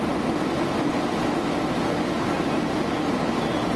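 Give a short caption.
Steady flight-deck noise of a Boeing 737 in flight: an even rush of airflow, engines and air conditioning heard inside the cockpit, with a hum in the low-middle range and no changes.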